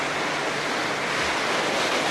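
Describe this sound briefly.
Steady rush of wind and sea.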